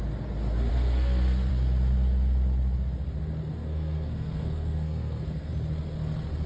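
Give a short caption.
Motorboat engine running steadily at speed, with the rush of its churning wake.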